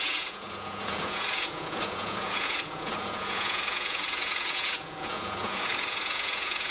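Benchtop drill press boring a hole in a block of celery top pine with a Forstner bit, a steady rasping cut of wood that dips briefly a few times as the feed is eased.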